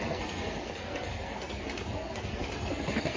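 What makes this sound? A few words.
train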